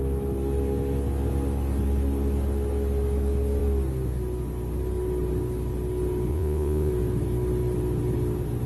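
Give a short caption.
Sea Rayder F16's Sportjet jet-drive engine running at a steady part throttle, holding the boat at about 20 mph.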